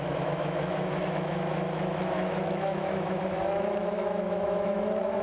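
DJI Phantom quadcopter's electric motors and propellers running in flight, a steady multi-tone hum picked up by the camera mounted on the drone. Several of the tones drift slightly up in pitch about three seconds in as the motor speeds change.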